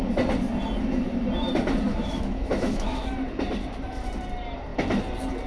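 JR Hokkaido H100-series diesel-electric railcar running along the track, heard from inside the car: a steady low drone with the wheels knocking over rail joints several times at uneven intervals. A faint thin whine comes in during the second half.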